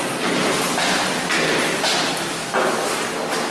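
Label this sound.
footsteps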